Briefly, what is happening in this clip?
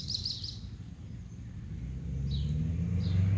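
Outdoor ambience.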